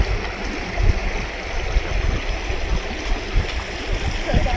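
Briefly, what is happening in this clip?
Small stream running along a grassy field ditch: a faint, steady rushing of water.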